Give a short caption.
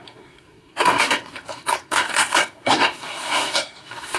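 A deck of large oracle cards shuffled by hand, hand over hand, making a run of soft slaps and clicks as the packets drop onto each other.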